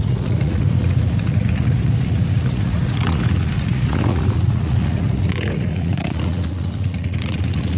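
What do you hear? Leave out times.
Engines of a procession of cruiser and touring motorcycles, one with a sidecar, running steadily as the bikes ride past one after another at parade pace.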